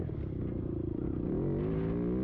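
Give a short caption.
Single-cylinder four-stroke engine of a TM EN300Fi enduro motorcycle under way off-road. Its pitch rises and falls with throttle and gear changes.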